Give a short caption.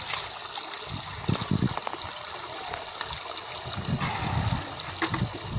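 Shallow water trickling steadily, with irregular splashes and sloshes as a person wades through it and dips a plastic bucket in.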